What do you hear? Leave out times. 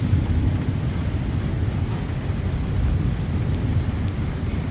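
Steady rain falling on a garden.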